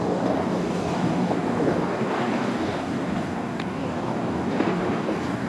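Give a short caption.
Harbour water lapping against a stone sea wall, with wind on the microphone, as a steady rushing wash.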